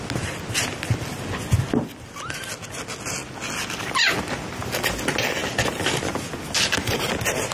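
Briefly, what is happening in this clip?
Three-week-old kittens scrabbling about, making scattered small clicks and taps.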